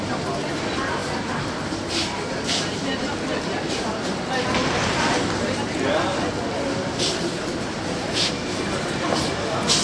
Ostbahnhof - Eingangsbereich / entry area
22.03.2009 17:25 Berlin Ostbahnhof, Eingangsbereich / entry area, sunday afternoon, crowded